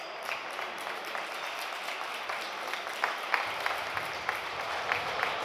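Spectators applauding and clapping, a steady crowd hiss with a dozen or so sharp, irregular claps standing out.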